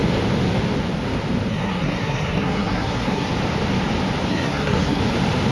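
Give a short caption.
Ocean surf from a typhoon swell breaking on the shore.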